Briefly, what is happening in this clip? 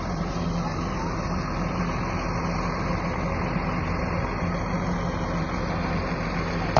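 Motor vehicle engine running steadily.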